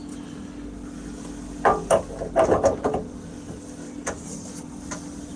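Metal clinks and knocks of a mini-lathe chuck being handled and seated on the lathe spindle: a quick cluster of knocks about two seconds in, then a couple of single clicks, over a steady low hum.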